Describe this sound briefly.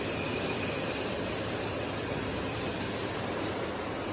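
Rotary table of a Sanco SHM 11025R CNC horizontal boring mill turning under power: a steady mechanical drive noise with a thin high whine.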